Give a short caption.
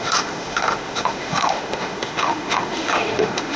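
Wet clay chips, broken pieces of clay pot, being bitten and chewed.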